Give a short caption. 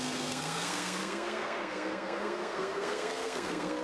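Two Pro Stock drag cars' V8 engines held at high revs on the starting line.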